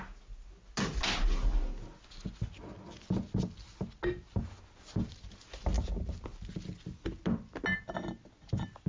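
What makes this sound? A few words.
air blow gun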